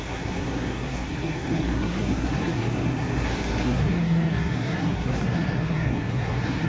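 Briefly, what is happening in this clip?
Volvo EW205D wheeled excavator with a material-handler front running, its diesel engine and hydraulics giving a steady drone with a thin high whine.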